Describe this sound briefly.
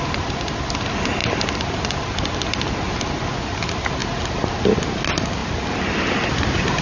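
Wood campfire crackling quietly, with a few sharp pops at irregular intervals.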